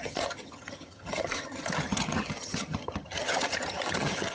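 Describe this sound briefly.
Paper and cardboard tea packaging crinkling and rustling as hands rummage through a box of tea bags, with many small ticks and knocks.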